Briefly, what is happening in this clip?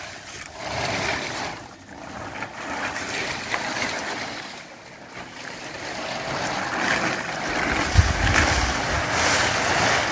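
Large plastic sheet rustling in swells as it is lifted, dragged and rolled up, with wind buffeting the microphone.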